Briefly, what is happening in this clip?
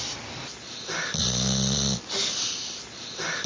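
A sleeping pit bull–type dog snoring.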